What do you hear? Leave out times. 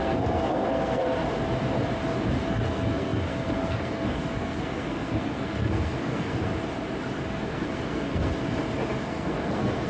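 Hankyu 5300 series commuter train running along the line, heard from inside the car: a steady rumble of wheels and motors.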